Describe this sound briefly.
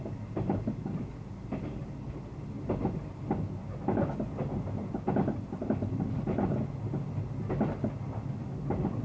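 Inside a moving 381-series limited-express train car: a steady running rumble with the clickety-clack of wheels passing over rail joints.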